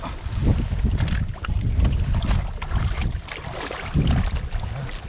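Shallow water being splashed and sloshed by hands groping through it for catfish: irregular splashes with a low rumble underneath.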